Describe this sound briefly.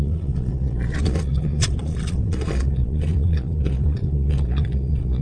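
Close-up chewing of a bite of pizza with thick crust: irregular faint wet clicks and small crunches from the mouth, over a low steady rumble.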